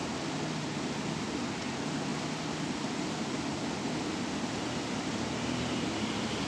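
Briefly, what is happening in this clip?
Floodwater flowing fast across a submerged road causeway and pouring over its downstream edge, a steady, even rush of water.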